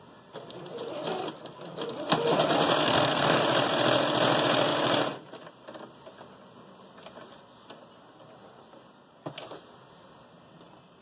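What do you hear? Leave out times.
Domestic electric sewing machine stitching a seam through fabric.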